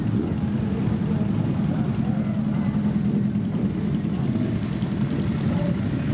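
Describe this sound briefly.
A stream of motorcycles riding slowly past one after another, their engines making a steady, unbroken rumble.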